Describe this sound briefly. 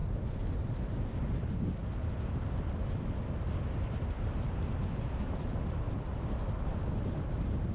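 Car driving on the road: a steady low rumble of tyres and engine.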